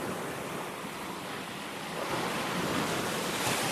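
Water rushing and splashing in the wake of a small sailing dinghy under way, with wind on the microphone. The rush swells louder in the second half.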